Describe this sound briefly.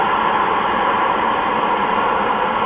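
Steady hiss and static from a live-cam microphone.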